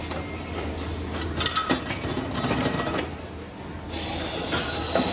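Metal-working machinery running with a steady low hum and irregular metallic clattering and knocks, busiest about one and a half to two and a half seconds in.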